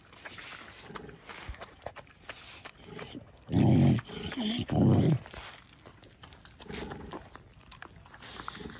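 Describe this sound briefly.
Dog eating rice from a plate: a run of small wet chewing, smacking and licking sounds.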